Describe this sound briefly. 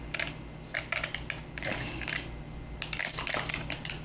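Fingers scooping and pressing a wet raw-rice and herb stuffing in a stainless steel bowl: faint, irregular squishing and scraping.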